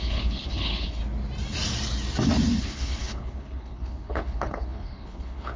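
Insecticide spray being sprayed into a wooden nest box: a single hiss of about a second and a half, starting about one and a half seconds in.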